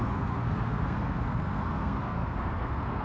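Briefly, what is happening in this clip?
Steady low motor hum and rumble.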